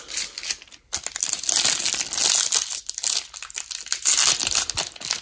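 Foil wrapper of a 1991 Pro Set golf card pack crinkling and tearing as it is worked open by hand. Soft at first, the crinkling turns continuous after about a second and a half and is loudest near the end.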